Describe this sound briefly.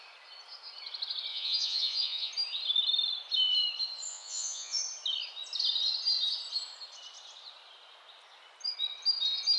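Birds chirping and singing over a steady faint hiss.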